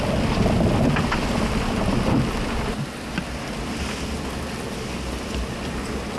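Rain and road noise heard from inside a moving vehicle's cabin: a low steady rumble that quietens about two and a half seconds in, with a few sharp ticks scattered through.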